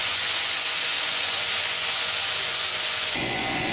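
Hand-held angle grinder grinding a hardened spring-steel punch to bright metal, a loud steady grinding hiss with a high whine, so the temper colours will show. It cuts off about three and a half seconds in, leaving a quieter steady whirring hiss.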